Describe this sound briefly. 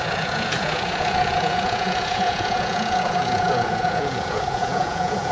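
16mm-scale narrow gauge garden railway train running past on the track: a steady running noise.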